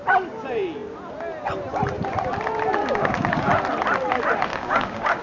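A dog barking over the chatter of a crowd.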